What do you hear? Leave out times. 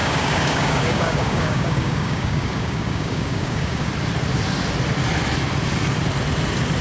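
Steady low rumble of slow, congested motorcycle and car traffic heard from among the motorbikes, engines running at low speed without a break.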